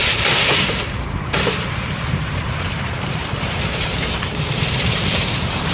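A long train of metal shopping carts rattling and clattering as a motorized cart pusher drives it over snowy pavement. The rattle is loudest for about a second and a half near the start, then settles to a steady clatter.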